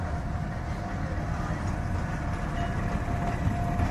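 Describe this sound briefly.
Narrow-gauge sugar-railway diesel locomotive hauling open tourist carriages, its low engine rumble growing steadily louder as it approaches and draws alongside. A steady warning tone.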